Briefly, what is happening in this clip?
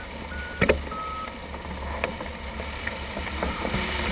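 Flight variometer beeping.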